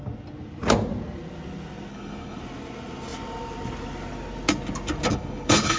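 Metal clunk about a second in from the Blacksmith steel rifle safe as its keypad lock is worked and the door opened, then a quick run of clicks and knocks near the end from hands working inside the steel cabinet.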